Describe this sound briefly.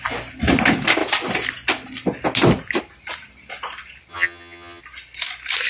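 Java macaque grooming a person's hair at close range.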